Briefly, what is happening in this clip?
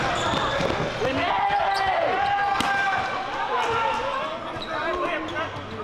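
Live basketball game sound in a gym: a basketball bouncing repeatedly on the hardwood court, with players' voices calling out.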